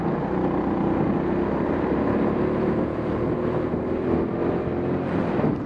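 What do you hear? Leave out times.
Indoor rental go-kart at speed, heard from on board: its motor runs steadily, the pitch rising and falling as the kart accelerates down straights and slows for corners, over rushing wind and track noise.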